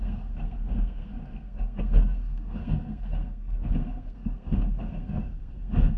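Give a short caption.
Wind buffeting the microphone of a camera on a small sailing dinghy, over water rushing along the hull. Waves slap irregularly against the bow as the dinghy pounds through chop.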